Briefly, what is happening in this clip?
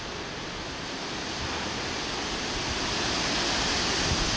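Strong wind rushing through trees and buffeting the microphone with low rumbles.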